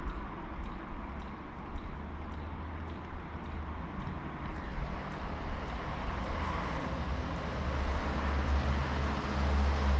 Zelena brána, Pardubice, Česko - Zelena brána
Recorded as part of the graduation work on sound perception.